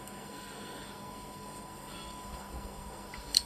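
Aquarium filters running in a fish room: a steady wash of bubbling, trickling water with a constant hum under it.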